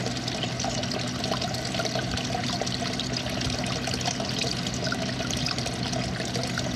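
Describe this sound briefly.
Small waterfall trickling and splashing over rocks into a garden pond, steady throughout, with a steady low hum underneath.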